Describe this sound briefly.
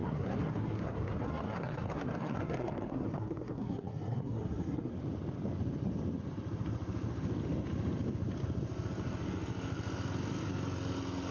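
Motorcycle being ridden on a road, its engine running under heavy wind noise on the microphone.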